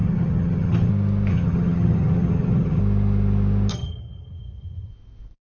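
A steady low electrical hum for about four seconds, then a single bright bell-like ding that rings out and fades.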